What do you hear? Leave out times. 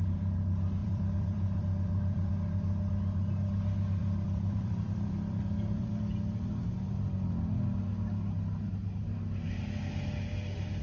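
Car engine running steadily.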